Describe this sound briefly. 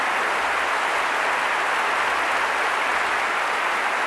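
Large concert-hall audience applauding steadily, greeting the soloist and conductor as they come onstage before a concerto.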